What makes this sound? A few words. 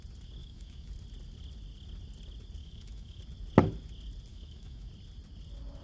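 pouring liquid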